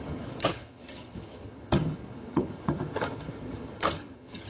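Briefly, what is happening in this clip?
Diagonal side cutters snipping plastic cable ties inside a metal fire alarm panel.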